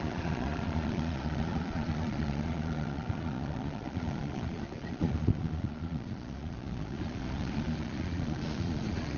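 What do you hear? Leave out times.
Caterpillar 416D backhoe loader's diesel engine running steadily as the machine drives along the beach with a bucket of sand.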